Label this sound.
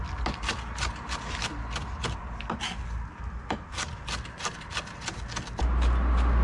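knife chopping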